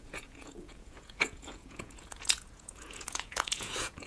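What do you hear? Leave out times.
Biting and chewing a slice of thin-crust pepperoni pizza close to the microphone, with scattered crisp crunches.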